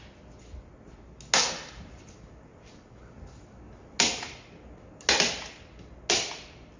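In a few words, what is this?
staple gun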